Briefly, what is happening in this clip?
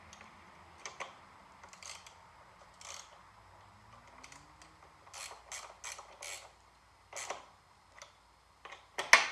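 Hand ratchet wrench clicking as bolts are run back in and snugged down on a mower engine's oil cooler, in a few short runs of rapid clicks with single clicks and metal taps between.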